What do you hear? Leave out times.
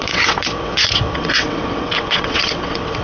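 Hands handling a hard plastic 3D-printed lure body: scattered light clicks, taps and rubbing of plastic against fingers and the work mat.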